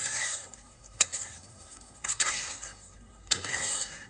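A metal spoon stirring a thick pork and green chili stew in a stainless steel pot, scraping around the pan in strokes about a second apart with clicks where it knocks the sides, over a low sizzle of the dish cooking.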